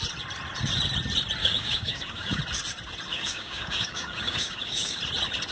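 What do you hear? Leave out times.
A flock of budgerigars chattering and warbling all at once, a dense, steady high-pitched twittering of many birds.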